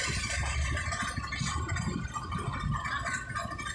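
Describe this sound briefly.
Concrete mixer truck's diesel engine running with a steady low rumble, with irregular clatter and scraping on top.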